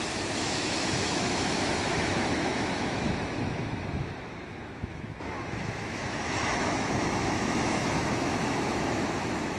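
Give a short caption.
Small sea waves breaking and washing up a pebble shore.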